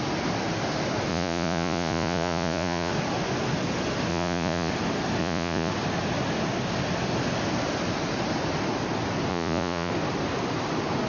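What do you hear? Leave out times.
Waterfall and cascading stream water rushing steadily, a loud, even noise with no breaks.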